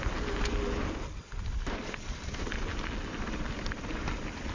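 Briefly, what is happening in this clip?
Mountain bike descending a rough trail, heard from an action camera on the rider: constant wind buffeting on the microphone, with the tyres rolling and crunching over loose slate and the bike rattling.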